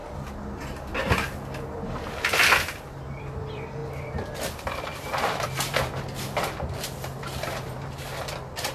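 Hens clucking softly while someone cleans the chicken run, with rustling, scraping and knocking of mulch and plastic buckets; the loudest is a scrape or bump about two and a half seconds in.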